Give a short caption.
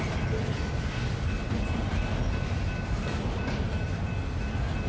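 Intermodal container cars of a long freight train rolling steadily past, wheels clicking over the rail joints, with a faint steady high whine over the rumble.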